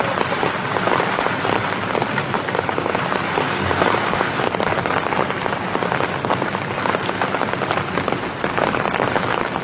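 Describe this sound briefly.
Steady rain falling on a tarp shelter: a dense, unbroken patter of countless drops.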